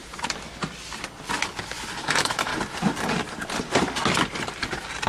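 A boxed tap and die set being slid and lifted on a workbench: scattered rustling, scraping and light knocks of the packaging, busiest in the second half.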